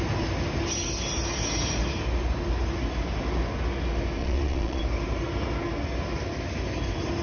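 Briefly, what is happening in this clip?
Autorack freight cars rolling past close by, their steel wheels on the rails making a steady heavy rumble. Several brief high-pitched wheel squeals ring out over it.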